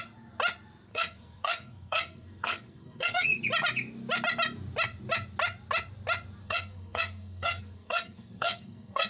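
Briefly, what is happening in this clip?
A man imitating junglefowl calls with his own voice, as a lure for hunting.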